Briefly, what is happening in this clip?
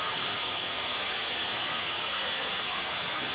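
Leaf blowers running steadily: a rush of blown air with a faint steady whine.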